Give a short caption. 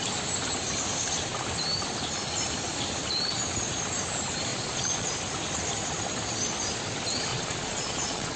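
Woodland stream ambience: a small, shallow forest brook trickling steadily, with faint, short, high chirps scattered throughout.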